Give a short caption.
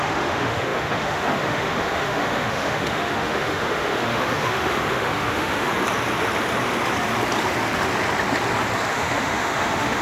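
Shallow river running over rocks and small rapids: a steady, even rush of water.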